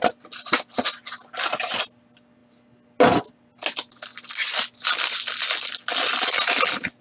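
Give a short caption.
A cardboard trading-card box being opened by hand: a string of short rips, scrapes and rustles of card stock.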